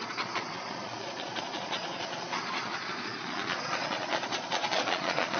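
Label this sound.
gas torch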